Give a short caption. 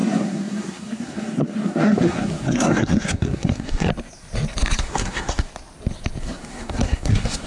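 Close-up rubbing and rustling of a handheld camera against fur and clothing.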